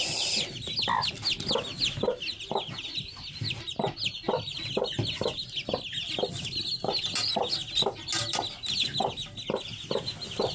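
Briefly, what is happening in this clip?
A mother hen clucking in short, low clucks over her chicks, which peep steadily and rapidly in high chirps throughout.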